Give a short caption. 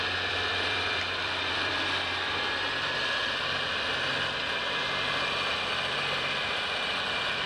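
John Deere 8360RT tracked tractor's 9-litre six-cylinder diesel running steadily under load as it pulls an eight-furrow reversible plough through heavy soil, a constant low drone with a faint high whine over it.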